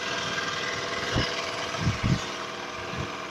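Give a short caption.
A steady mechanical hum, like an engine running at a distance, with several soft low thumps scattered through it.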